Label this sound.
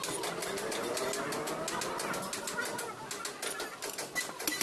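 ceiling fan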